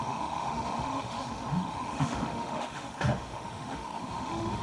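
Heavy diesel engine running steadily, with a few short knocks or clunks, the loudest about three seconds in.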